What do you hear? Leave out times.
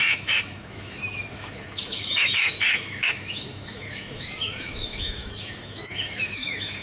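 Small birds calling outdoors.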